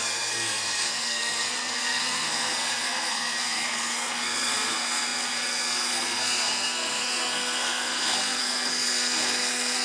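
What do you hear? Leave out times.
Electric motors of radio-controlled model aircraft whining steadily, including an F6F Hellcat model with a 1000Kv motor and three-blade propeller.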